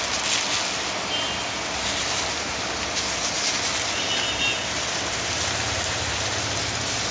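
Steady low hum and hiss of background noise, with a few faint clicks.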